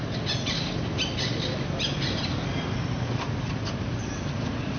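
Small birds chirping: a quick run of short, high chirps in the first couple of seconds, then two brief dipping chirps near the end, over steady low background noise.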